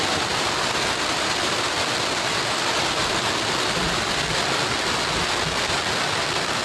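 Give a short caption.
Ground firework fountain burning, a steady hiss of sparks.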